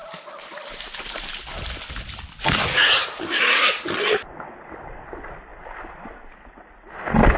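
Two shotgun shots fired at a wild boar, about five seconds apart, each a single sharp blast. Rustling follows the first shot, and animal noise follows the second.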